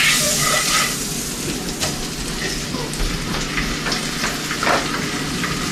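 Fish fillet sizzling in butter in a frying pan, a steady frying hiss. A few sharp clicks break it, the loudest about five seconds in.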